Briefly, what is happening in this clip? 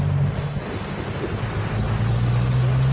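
City street traffic.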